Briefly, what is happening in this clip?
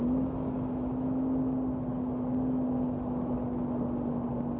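Ford Mustang Mach 1's 5.0-litre V8 heard from inside the cabin under hard acceleration.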